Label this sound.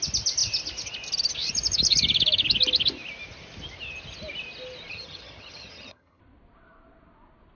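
songbird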